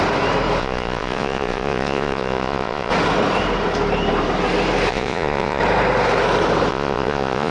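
Tow truck engine running steadily under load as the truck creeps up a steep driveway in four-wheel drive, a low steady drone with road and wind noise, swelling slightly about four and a half seconds in.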